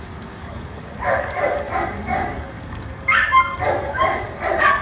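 A dog barking in short runs off-camera: a few barks about a second in, then a louder run from about three seconds in.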